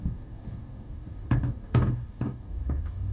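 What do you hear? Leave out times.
Wooden wall frame with a cargo net being handled and fitted onto the inside wall of a van: scattered knocks and clunks of wood against the wall and its fittings.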